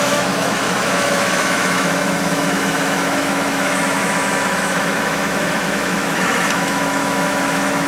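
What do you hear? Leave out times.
1980 Case 1845 skid-steer loader's engine running steadily under load while the loader pushes over a tree.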